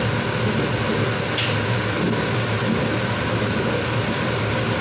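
A metal spoon stirring chopped meat in an aluminium pot, with one sharp clink of spoon on metal about one and a half seconds in, over a steady low hum.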